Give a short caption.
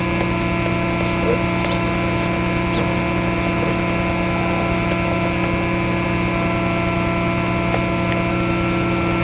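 Steady electrical hum with several fixed tones at an even level.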